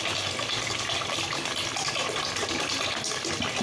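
Water poured in a steady stream into a pot of thick tomato gravy, splashing and gurgling into it.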